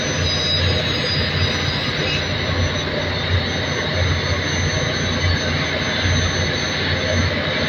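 Ship's engine-room machinery running: a constant loud drone with a pulsing low hum and a thin steady high tone, unchanged throughout.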